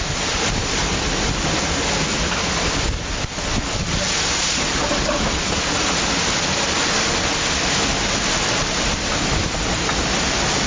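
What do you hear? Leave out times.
Strong wind buffeting the microphone over the steady rush of breaking seas along a sailboat's hull in rough water.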